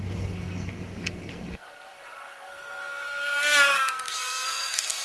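A low steady hum stops abruptly about one and a half seconds in. About a second and a half later a hand-held electric drill spins up with a rising whine, loudest near the top of its run-up, then runs steadily at high speed.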